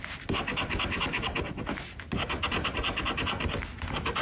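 A coin scratching the coating off a scratch-off lottery ticket in quick, rapid back-and-forth strokes, faint, pausing briefly a couple of times.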